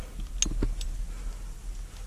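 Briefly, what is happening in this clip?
Steel carabiners and anchor hardware clinking and jangling as a climbing rope is handled at the anchor, over a steady low rumble.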